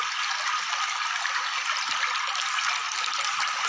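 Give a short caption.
A faint, steady hiss like running or trickling water.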